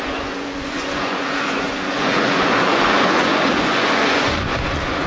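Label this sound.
jet engine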